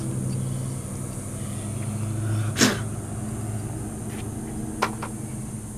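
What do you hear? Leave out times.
Metal hand tools clicking and clinking as a socket wrench is handled and set down, and small parts are rummaged in a plastic organizer box: scattered short knocks.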